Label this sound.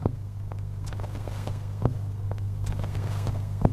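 hum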